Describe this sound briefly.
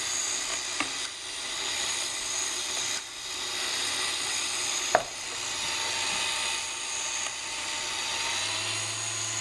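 Motor-driven Geneva drive running steadily and quietly, its cam and ball-bearing follower indexing a six-slot Geneva wheel. A few light clicks come through.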